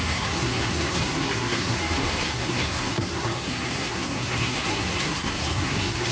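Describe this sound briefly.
Water boiling hard in a steamer pot on the stove.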